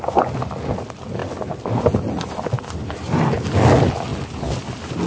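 A bison (buffalo) sniffing and eating in tall grass: irregular breathy sniffs and snuffles, with the loudest breath about three and a half seconds in.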